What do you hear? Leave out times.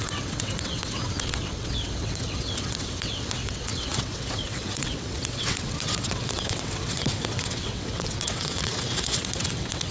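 Small open fire of dry sugar-cane leaves and stalks burning, crackling with sharp, irregularly spaced pops over a soft, steady hiss of flame.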